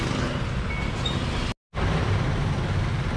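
Steady motor-vehicle engine and traffic noise, broken by a brief cut to total silence a little over one and a half seconds in.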